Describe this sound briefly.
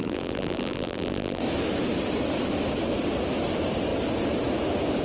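Steady rushing of flowing river water, an even noise that holds level throughout.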